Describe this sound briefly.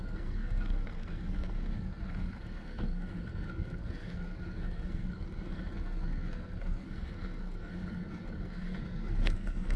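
Bicycle riding noise picked up by a GoPro action camera: wind rumbling on the microphone and tyre noise on the road, steady throughout.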